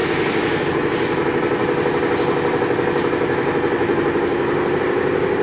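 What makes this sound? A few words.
spray gun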